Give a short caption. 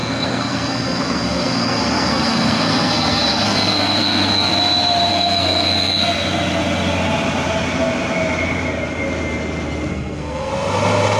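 Diesel dump truck engines labouring up a steep climb in low gear as the trucks pass close.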